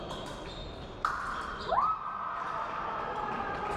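Electric épée scoring apparatus sounding a steady tone a little over a second in as a touch lands, with a second tone sliding up to join it shortly after and both holding. Before it, fencing shoes squeak and tap on the piste.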